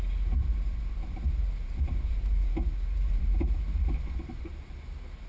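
Jeep crawling slowly over slickrock: a low, muffled rumble of engine and drivetrain with several knocks and clunks in the first four seconds, quieter after that.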